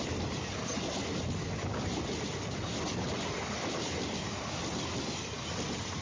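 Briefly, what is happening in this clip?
Express passenger coaches rolling past close by, wheels clattering over the rail joints.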